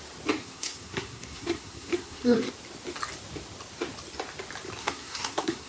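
People chewing pizza: soft, irregular mouth clicks and smacks, a few a second, with a brief low murmur near the middle.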